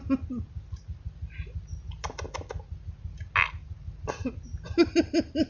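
A man giggling in two runs of quick chuckles, about five a second, one at the start and a longer one near the end, with soft clicks and a breathy puff between them.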